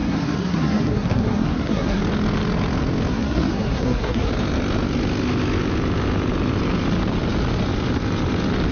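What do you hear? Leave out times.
Tillotson 212 single-cylinder four-stroke kart engine running at racing speed, its pitch rising and falling as it slows for corners and accelerates out, over rushing wind noise.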